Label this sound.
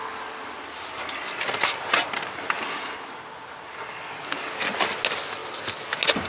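footsteps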